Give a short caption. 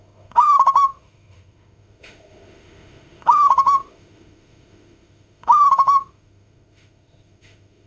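Zebra dove (perkutut) cooing.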